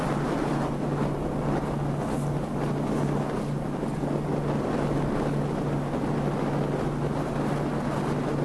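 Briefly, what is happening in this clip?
Wind rushing over the microphone of a camera mounted on the roof of a moving car, mixed with the car's road noise and turned well down, with a steady low hum underneath.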